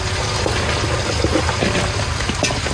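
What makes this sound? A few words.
cooking pot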